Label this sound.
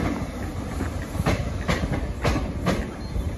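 train wheels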